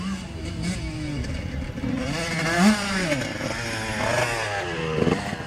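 Enduro dirt bike engine revving hard as the bike rides past, its pitch climbing and dropping several times with the throttle and gear changes, loudest about two and a half seconds in.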